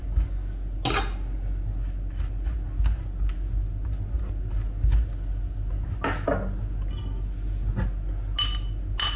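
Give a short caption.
Kitchen tableware being handled while preparing food: scattered light clicks and knocks.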